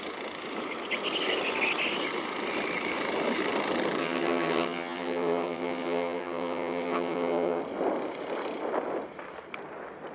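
Go-kart engines running as the karts pass on track. The sound grows over the first couple of seconds, stays steady through the middle, and fades near the end.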